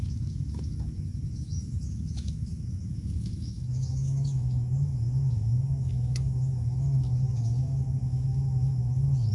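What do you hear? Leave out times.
Crickets and other insects buzzing steadily, with scattered short bird chirps.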